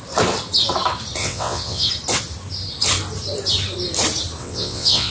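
A blade, likely a bolo, slashing weeds in sharp, brief strikes at irregular spacing, about six in all. Birds chirp faintly in between.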